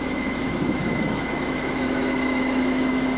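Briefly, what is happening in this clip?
Large truck diesel engine idling steadily, with an even low hum and a thin, steady high whine over it.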